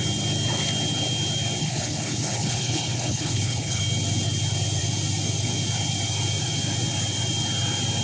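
Laser cutting machine running while it cuts an acrylic sheet: a steady mechanical hum with a thin, constant high whine and hiss over it.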